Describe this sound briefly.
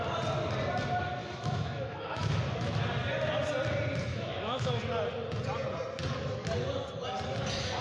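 A basketball being dribbled and bouncing on a gym floor during play, with indistinct players' voices, all echoing in a large hall.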